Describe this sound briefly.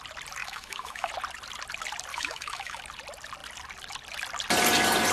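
Water trickling, faint and crackling with many tiny splashes.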